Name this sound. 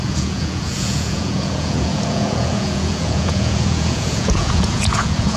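ambient rumble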